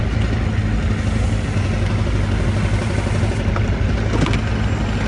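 A steady low engine hum runs throughout, with two sharp clicks, one about four and a half seconds in and another just before six seconds.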